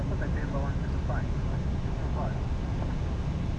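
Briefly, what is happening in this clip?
Steady flight-deck noise of an airliner in flight: a loud, even rush of airflow and engine drone, heaviest in the low end, heard from inside the cockpit. Muffled voices come and go over it.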